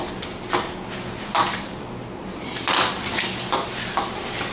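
Light knocks and clinks at uneven intervals, about half a dozen of them, from a person moving about and handling things close by.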